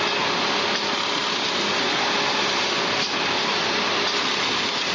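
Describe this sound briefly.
Automatic leno mesh bag-making machine running steadily: its conveyor belts, rollers and industrial sewing head make a dense, even mechanical whir with a steady hum underneath.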